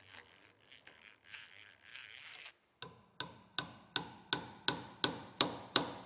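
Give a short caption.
Brass-faced hammer tapping a soft copper spike into a pre-drilled hardwood axe handle through the eye of the head.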